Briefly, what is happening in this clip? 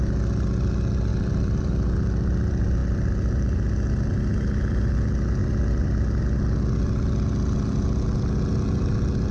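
1941 Boeing Stearman biplane's radial engine and propeller running steadily in cruise flight, heard from the open cockpit with heavy wind rush over it.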